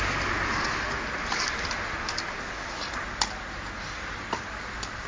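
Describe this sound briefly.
A dog nosing and nibbling in loose soil at the base of a rose bush, giving faint, irregular small clicks and ticks.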